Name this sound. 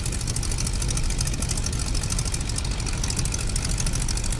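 aircraft engine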